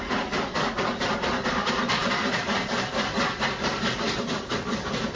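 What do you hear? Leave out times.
Two 1875 wood-burning steam locomotives working hard up a steep grade, their exhaust chuffing quickly and heavily.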